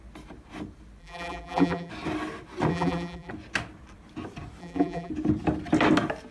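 A wooden jig slid over a plywood saw table and along its fence: wood rubbing on wood in several scraping strokes, with a couple of sharp knocks, the loudest near the end.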